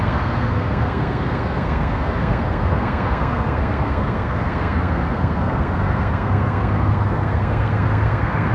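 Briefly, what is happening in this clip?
City street traffic: a steady, even rush of many cars passing.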